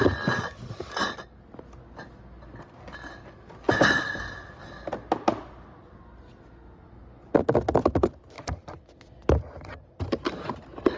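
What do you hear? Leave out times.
Cardboard 24-bottle cases of Stella Artois being lifted, set down and slid into place while a pallet is stacked: repeated thunks and cardboard scraping in bursts, with quieter stretches between.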